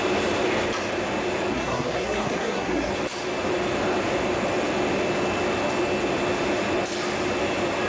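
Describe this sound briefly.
Steady industrial hum and rushing noise of a glassblowing hall's furnaces and blowers.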